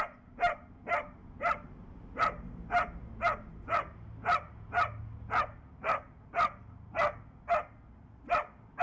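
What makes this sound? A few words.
dog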